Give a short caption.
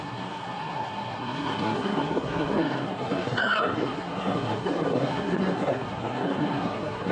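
Hyster container top loader's diesel engine running as the machine drives and turns, with a wavering whine over the engine note.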